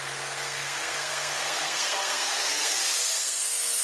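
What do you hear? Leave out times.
Turbocharged pulling tractor's engine running and building.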